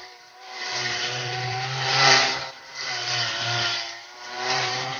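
Brush cutter's small engine running under load while its spinning blade cuts through dense weeds, the engine note and the hiss of cutting swelling and falling with each sweep, loudest about two seconds in.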